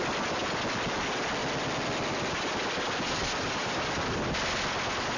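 Loud, heavily distorted noise with a dense, rapid crackling rattle all the way through.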